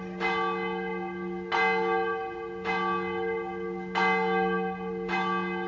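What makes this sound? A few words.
church bell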